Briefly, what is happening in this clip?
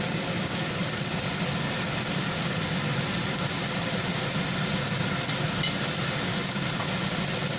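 Onions frying in hot oil in a nonstick pan on high heat.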